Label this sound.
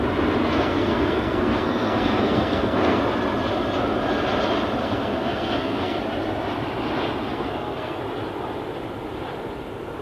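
airliner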